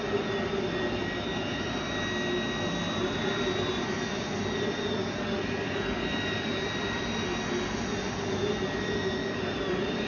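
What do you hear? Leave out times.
Robot vacuum cleaner running: a steady motor hum with a high-pitched whine.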